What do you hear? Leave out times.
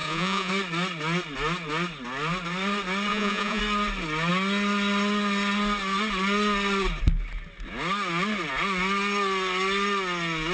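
Dirt bike engine riding a trail, heard close up from the bike itself.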